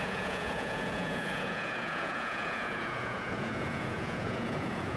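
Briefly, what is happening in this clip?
Electric-hauled container freight train passing at speed.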